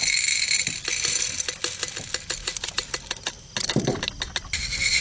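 Green coffee beans poured into a small ceramic hand coffee roaster, rattling and clicking against the clay in a quick, irregular patter, with a few ringing clinks near the end.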